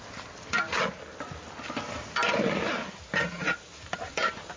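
Noodles and vegetables being stir-fried in a pan over sizzling, with a utensil scraping and striking the metal pan in about five quick strokes.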